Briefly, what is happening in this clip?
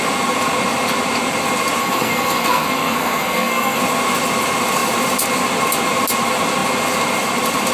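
Steady hum inside a Boeing 747-400 cabin, a mechanical drone carrying several steady tones.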